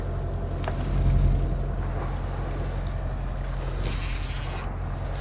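Boat engine running steadily with a low hum, with two short clicks early and a brief hiss about three and a half seconds in.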